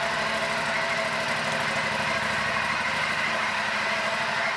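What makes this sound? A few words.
motorcycle engine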